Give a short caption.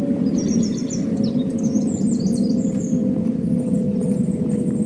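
Small birds chirping in short quick runs over a steady low rumble, with a faint hum that sinks slowly in pitch.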